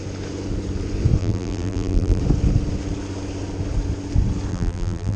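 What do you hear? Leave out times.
A boat's outboard motor running steadily with a low hum, its propeller churning the water, while gusts of wind buffet the microphone.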